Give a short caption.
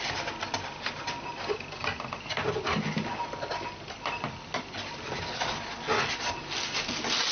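Hard plastic clicks and knocks as an angle grinder's plastic side handle and parts are handled and set into a hard plastic carry case.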